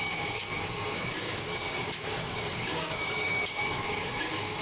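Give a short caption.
JDGT-TF paper tulip cup forming machine running steadily: a continuous mechanical clatter of quick repeated clicks and knocks over a steady high-pitched tone.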